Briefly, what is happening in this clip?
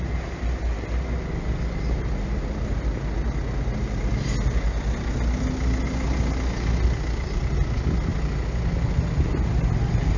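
City street ambience: a steady low rumble of passing traffic, with a faint thin whine held throughout.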